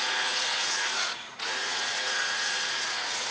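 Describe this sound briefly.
A Hart battery-powered pressure cleaner runs on its low setting, spraying soap foam through a foam-cannon bottle: a steady motor whine over a hissing spray.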